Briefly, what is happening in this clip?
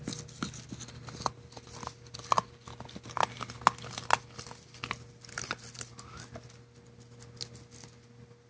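Golden Retriever puppy chewing and gnawing on a toothbrush.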